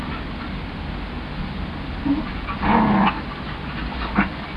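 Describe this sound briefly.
Two border collies play-fighting, their vocal sounds coming in short bursts.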